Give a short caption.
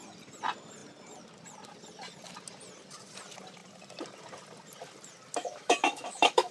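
Batter-coated raw mango slices frying in hot oil in a pan over a wood fire.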